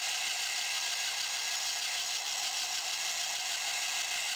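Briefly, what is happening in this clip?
Small electric motor and gear train of a model crawler tractor running steadily as the tracks turn, a continuous whir with the chipboard track plates clattering.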